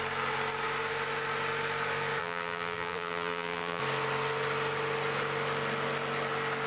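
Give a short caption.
Corded electric jigsaw cutting a circular driver hole in the wooden top panel of a subwoofer box: the motor runs at a steady pitch.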